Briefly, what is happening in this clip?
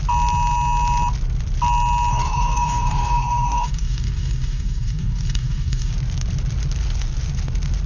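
Emergency alert attention signal.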